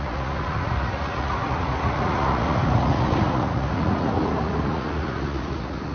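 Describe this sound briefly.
A road vehicle passing by.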